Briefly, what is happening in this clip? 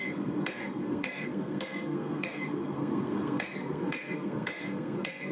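Hammer blows on a red-hot 1095 carbon steel knife blade against an anvil.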